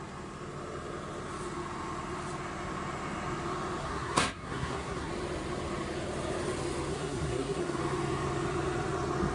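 Tractor engine running steadily, slowly growing louder, with one sharp knock about four seconds in.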